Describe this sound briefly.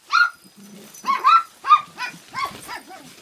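Kooikerhondje puppy barking in play.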